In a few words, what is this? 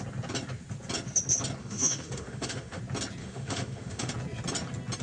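winch ratchet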